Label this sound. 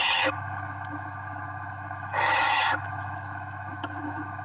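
barn owl chick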